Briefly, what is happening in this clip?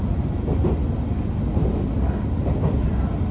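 Interior of a Matsuura Railway diesel railcar running along the track: a steady low rumble of engine and wheels on rails.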